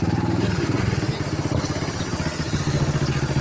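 A small engine running steadily nearby, with fast, even firing pulses, growing fainter after about a second and a half. One sharp knock sounds just before one and a half seconds in.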